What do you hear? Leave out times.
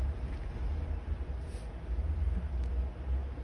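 Steady low rumble.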